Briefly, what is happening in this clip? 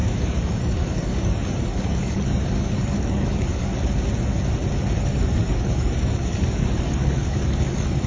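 Vehicle driving on a rain-soaked highway, heard from inside the cabin.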